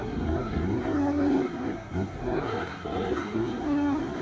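Motorcycle engine with an aftermarket exhaust revving up and dropping back twice while riding, over a steady hiss of heavy rain and wet tyres.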